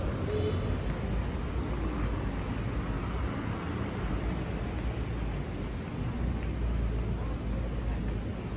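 Steady city street traffic noise: a low, even rumble of cars on the road.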